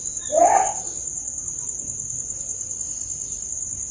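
Steady high-pitched chirring of crickets, with a fine rapid pulse, and a short soft sound under a second in.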